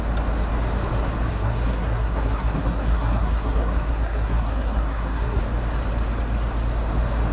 from/behind window, Novigrad, Croatia - winter morning
winter sound scape, waves, seagulls, fishing boats, masts
28 December